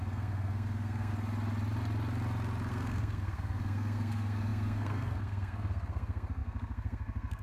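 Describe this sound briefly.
Small off-road vehicle engine running as it is ridden, its pitch rising and falling with the throttle.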